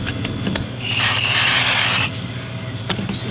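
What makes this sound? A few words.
aerosol spray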